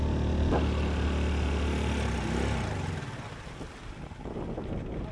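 Small outboard motor on an inflatable dinghy running steadily under way, then cutting out suddenly about two and a half seconds in, leaving wind and water hissing past the hull: the dinghy's engine has died.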